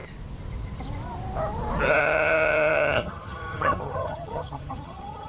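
A sheep bleating: one loud, long baa about one and a half seconds in, lasting about a second, among fainter, shorter calls.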